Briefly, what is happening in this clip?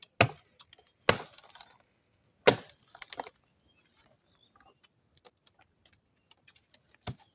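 Small hand axe chopping into a tree trunk: about a dozen sharp blows of metal biting into wood, irregularly spaced.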